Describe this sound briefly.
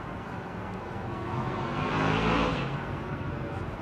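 A road vehicle passing by.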